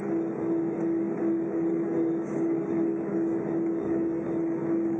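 Cabin noise inside an Airbus A320 taxiing on its engines: a steady hum with a droning tone that pulses about four times a second.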